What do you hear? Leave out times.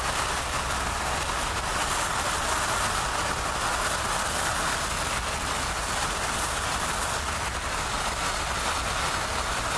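Strong wind on the microphone near a tornado: a constant rushing noise with a low rumble that holds steady throughout.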